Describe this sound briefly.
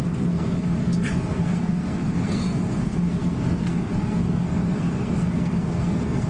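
Steady cabin noise inside an Airbus A350-900 taxiing, its Rolls-Royce Trent XWB engines at taxi power giving a constant low drone with a faint steady whine above it. A few faint light ticks are heard over the drone.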